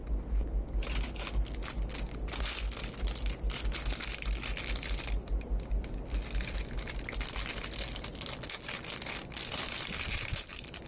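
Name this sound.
plastic packet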